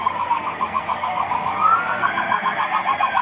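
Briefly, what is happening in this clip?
Sirens of two fire engines, a Renault Midlum and a Scania P400, wailing in slow rising and falling sweeps that overlap.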